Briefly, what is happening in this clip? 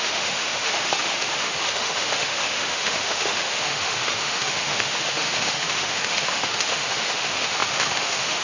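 Steady rain falling on the surrounding leaves, a continuous patter made of countless small drop hits.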